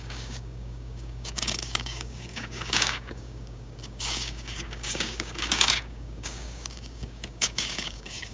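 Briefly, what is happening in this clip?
Thin Bible-paper pages of an ESV Study Bible being turned one after another, each turn a short, crisp rustle, many of them at an irregular pace.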